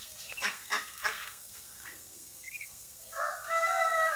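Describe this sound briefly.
Young Muscovy ducks calling while being hand-fed: a run of short clucking calls, a brief chirp.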